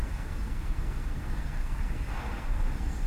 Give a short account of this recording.
ambience in the backyard, Saturday around noon, a pidgeon makes strange sounds. (Sony PCM D50, Primo EM172)